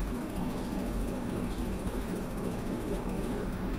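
Computer mouse scroll wheel ticking as a web page is scrolled, over a steady low hum of room noise.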